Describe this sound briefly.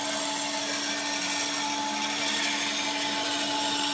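Bandsaw running with a steady motor hum while its blade cuts through a thick wooden block, a continuous hiss of sawing.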